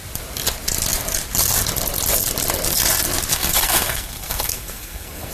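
Foil wrapper of a baseball card pack being torn open and crinkled by hand, a dense crackle that starts about a second in and dies away near the end.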